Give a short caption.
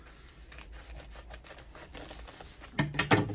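Thin clear plastic sleeve crinkling and rustling as a rolled canvas is handled and slid out of it.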